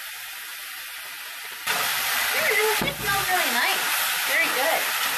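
Bok choy frying in olive oil in a pan on a gas burner, stirred with chopsticks: a steady sizzle that grows much louder about one and a half seconds in.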